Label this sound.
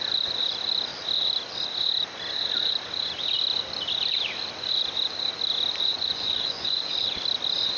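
cricket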